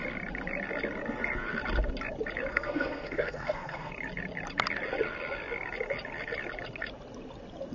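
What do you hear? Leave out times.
River current heard underwater: a steady rushing of water.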